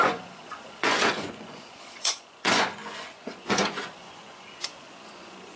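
Small metal engine parts and hand tools clinking and clattering against each other and a bench: about six separate sharp knocks, the loudest a little over half a second in and just before two and a half seconds in.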